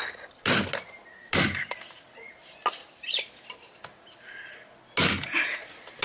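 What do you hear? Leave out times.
A cleaver chopping raw beef ribs on a wooden stump block: sharp, heavy strikes in irregular groups.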